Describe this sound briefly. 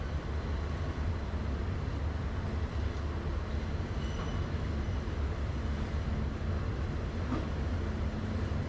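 Passenger train running, with a steady low rumble.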